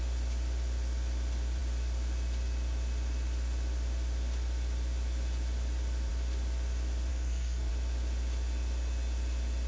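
Steady low electrical hum with a faint hiss over it, unchanging throughout, with no ringing or keypad tones.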